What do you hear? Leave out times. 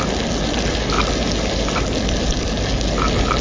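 Garlic cloves frying in bubbling butter in a pan: a steady sizzle with scattered small pops.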